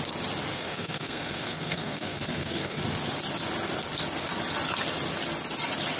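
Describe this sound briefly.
Sabudana (tapioca pearl) vadas deep-frying in hot oil in a kadhai: a steady sizzle with many small crackles and pops as the oil bubbles around the freshly added vadas.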